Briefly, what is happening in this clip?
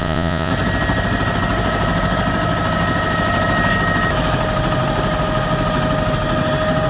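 Helicopter engine and rotor heard from inside the cabin, loud and steady: a rapid rotor chop under several high whine tones that shift slightly in pitch a couple of times.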